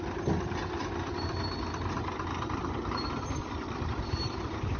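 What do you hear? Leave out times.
Heavily loaded lorry's diesel engine running steadily under load as the lorry climbs round a hairpin bend.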